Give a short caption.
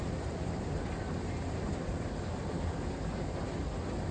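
Schindler 9700 escalator running, heard while riding it: a steady low rumble.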